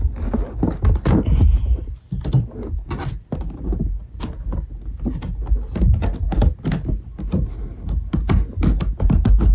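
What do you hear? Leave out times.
Toy packaging being handled and worked at by hand in a struggle to get it open.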